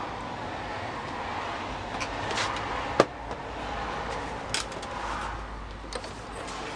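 Steady workshop background noise with a few light clicks and knocks from hands handling a starter solenoid clamped in a metal bench vise, the sharpest about two and a half seconds in.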